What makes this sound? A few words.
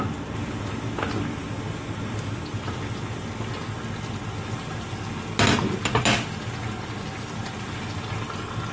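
simmering food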